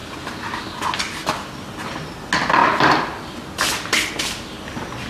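Scattered knocks and clatters of the removed radiator cooling fan and its plastic shroud being handled. The loudest cluster comes about two and a half seconds in, with a few sharp clacks about a second later.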